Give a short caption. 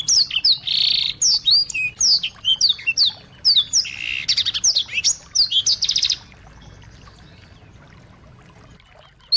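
A small songbird singing loud, long bouts of rapid, high chirps and trills.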